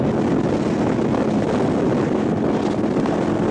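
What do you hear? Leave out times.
Motorcycle engine running at a steady cruise, with wind rushing over the microphone.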